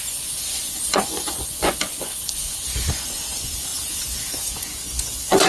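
A few light clicks and taps at a charcoal grill as skewers and flatbread are handled, over a quiet background. There is one tap about a second in, a couple more soon after, and the loudest near the end.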